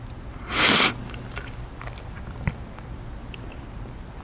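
A man drawing a loud breath close to the microphone about half a second in, followed by a few faint mouth clicks.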